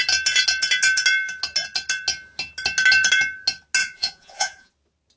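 A spoon stirring baking soda into water in a glass mason jar, clinking rapidly against the glass, which rings after each strike. The clinking stops near the end.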